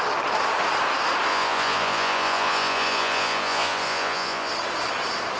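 Steady rushing roar of distant engine noise that slowly fades over several seconds.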